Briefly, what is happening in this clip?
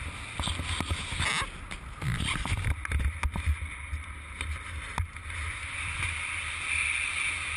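Wind rushing over and buffeting the microphone of a camera carried in paraglider flight, with a heavy low rumble that swells and eases in gusts. A few sharp knocks sound through it.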